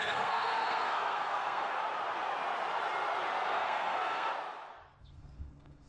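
Basketballs bouncing amid a busy gym's din of voices, loud and steady, fading out about four and a half seconds in.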